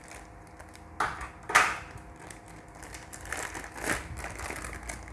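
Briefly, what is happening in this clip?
Plastic instant-porridge packet crinkling and rustling as it is cut open with scissors and handled, with a few louder crinkles.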